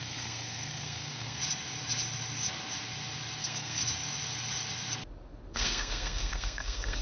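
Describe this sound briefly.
Flux and solder hissing and crackling as a hot soldering iron drags desoldering braid across a phone motherboard's chip pads, in two stretches with a short break between them.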